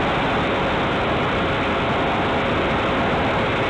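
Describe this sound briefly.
Steady, loud rushing hiss of airflow and motor noise from the onboard camera microphone of a Multiplex Xeno flying wing in flight. A faint whine from the motor and propeller drifts slightly in pitch beneath the hiss.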